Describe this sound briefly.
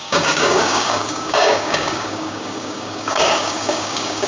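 Protein pancake batter sizzling in a hot frying pan.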